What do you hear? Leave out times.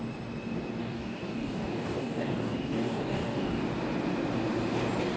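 R160 subway train pulling out of the station, its traction motors whining in rising tones as it gathers speed. The rumble of the passing cars swells, with the wheels clicking over rail joints.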